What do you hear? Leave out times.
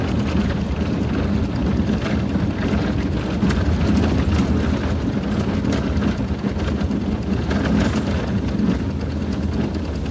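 A steady, dense low rumbling noise starts abruptly a moment in and holds at an even level.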